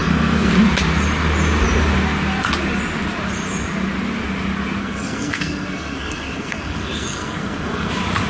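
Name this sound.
knocks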